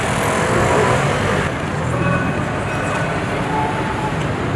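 Busy city street ambience: a steady wash of road traffic noise.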